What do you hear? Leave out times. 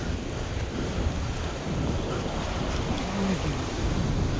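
Ocean swell surging and breaking in whitewater against the base of a sea cliff, mixed with wind buffeting the microphone; a steady rushing noise.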